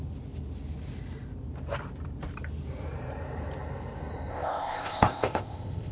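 Steam iron pressing fabric with a hiss, then three quick knocks as the iron is set down on a cutting mat.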